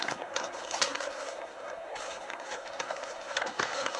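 Paper packaging rustling, with small clicks and rattles of loose wooden kit pieces as a wooden part is slid out of its paper sleeve. The clicks are densest in the first second, then sparser.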